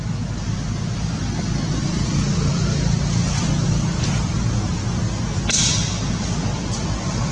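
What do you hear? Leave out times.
Steady low rumble of outdoor background noise.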